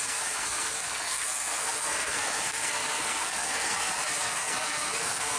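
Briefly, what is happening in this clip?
Steady rush of water cascading over rock ledges and into pools at a waterfall.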